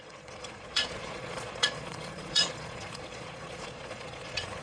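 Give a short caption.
Wooden spatula stirring frog pieces sizzling in a metal cooking pot.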